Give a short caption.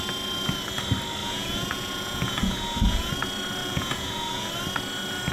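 Car windshield wiper motor running under feedback speed control: a steady whine that wavers up and down in pitch in a repeating cycle, with light clicks.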